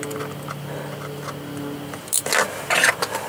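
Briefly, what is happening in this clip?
A few sharp clicks and snips of small scissors cutting book cloth and of hand tools being handled.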